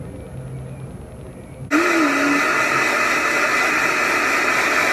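Handheld hair dryer switched on suddenly about two seconds in, then blowing steadily on the hair.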